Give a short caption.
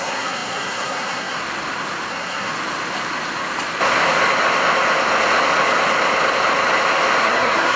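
Diesel engines idling steadily in three takes. First a quieter engine runs.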